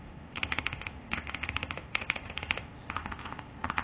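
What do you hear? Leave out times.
Typing on a KBD67 Lite R2 mechanical keyboard with Tecware Pearl Teal linear switches on a polycarbonate plate: fast runs of keystroke clacks in bursts, with a few short pauses.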